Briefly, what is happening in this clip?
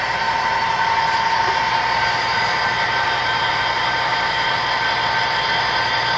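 HO scale model train moving slowly along the track.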